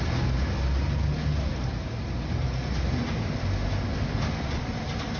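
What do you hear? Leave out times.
Scania K230UB bus heard from inside the passenger saloon while under way: the rear-mounted diesel engine rumbling, with the ZF Ecomat automatic gearbox's whine rising and falling as the bus pulls away and changes gear.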